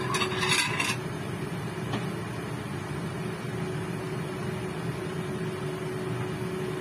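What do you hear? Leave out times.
Portable induction cooker running under a lidded wok of simmering chicken: a steady electrical hum with one held tone over the whir of its cooling fan.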